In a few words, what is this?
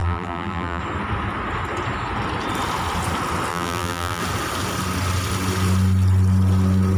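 running water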